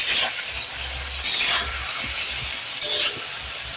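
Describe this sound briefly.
Fish curry with chillies and vegetables cooking hard in a pot.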